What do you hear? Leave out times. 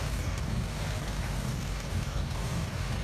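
Heavy rain pelting a car's roof and windscreen, heard from inside the cabin as a steady dense hiss over a low rumble.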